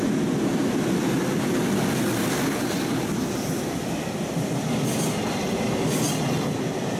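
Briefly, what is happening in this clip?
Container freight train hauled by an EH500 electric locomotive passing close by at speed.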